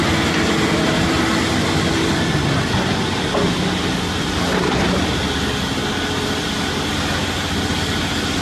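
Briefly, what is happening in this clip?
Hydraulic demolition excavator with a shear attachment running under load, its engine steady.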